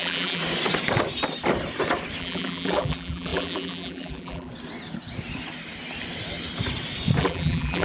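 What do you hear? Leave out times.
Radio-controlled Clodbuster-style monster trucks racing on a dirt track: electric motors whining, tires scrabbling over loose dirt, and repeated sharp knocks as the trucks land off jumps and bounce.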